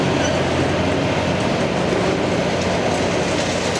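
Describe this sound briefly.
Caterpillar 349E excavator's diesel engine running hard under load while its hydraulic breaker hammer pounds a concrete wall.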